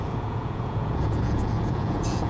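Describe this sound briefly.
Porsche Macan S driving at a steady pace: a constant low drone of engine and road noise.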